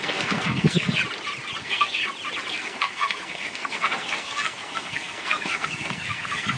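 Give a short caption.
A large flock of young white chickens calling continuously, many overlapping small calls forming a steady chatter.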